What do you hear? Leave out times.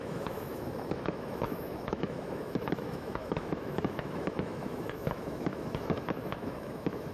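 Starmine fireworks display.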